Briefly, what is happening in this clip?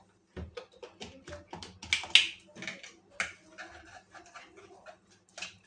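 A metal whisk beating eggs and milk in a plastic bowl.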